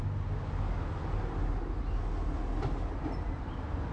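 Street traffic: a heavy vehicle passing, a steady low engine and road rumble.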